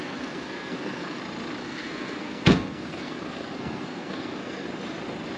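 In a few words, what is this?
street traffic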